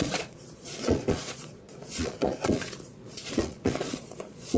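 Stiff cardboard flashcards being flipped through by hand, one card after another: a string of about ten short, sharp flaps and rustles at uneven intervals.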